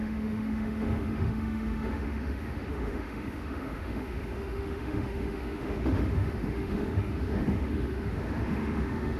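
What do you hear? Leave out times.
Running sound heard from inside a JR East 205 series 3100-subseries electric train under way: a steady rumble with a thin motor whine that slowly rises in pitch as the train gathers speed.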